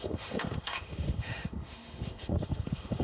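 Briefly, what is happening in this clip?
Handling noise from a phone carried while walking: irregular knocks and rustling over a low rumble of wind on the microphone.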